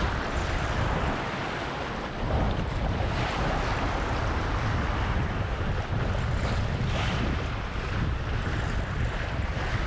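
Steady rushing noise of wind buffeting the microphone, over the wash of sea water around a boat, with a deep rumble underneath.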